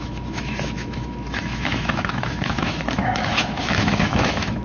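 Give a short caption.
Paper and packaging being handled.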